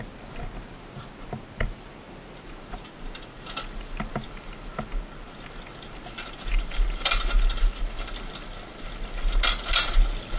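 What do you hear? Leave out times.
Baja Doodlebug minibike coasting downhill on loose gravel with its engine dead and chain removed: the unsuspended frame and parts rattle and clatter over the rocks, with rough tyre noise and low wind rumble.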